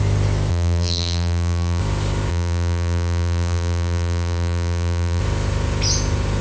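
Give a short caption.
Electric linear diaphragm air pumps (LP-series aquarium blowers) running with a steady low hum, supplying air to the biofloc tank aeration.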